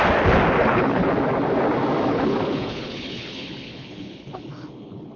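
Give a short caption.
A thunderclap.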